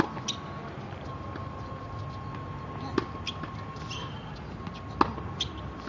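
Tennis balls struck with a racket during backhand practice on a hard court: three sharp pops two to three seconds apart, each followed by lighter clicks.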